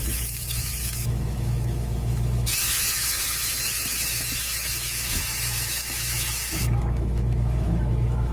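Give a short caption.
Garlic and minced meat sizzling in hot oil in a stainless steel pan, stirred with a wooden spoon.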